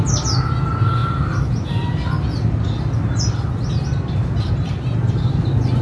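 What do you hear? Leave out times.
Caged red siskins chirping: short, thin, high calls that sweep downward, scattered irregularly throughout, over a steady low hum.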